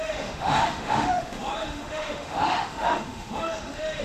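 A group of men and women shouting a patriotic slogan together, in two-beat shouts repeated about every two seconds.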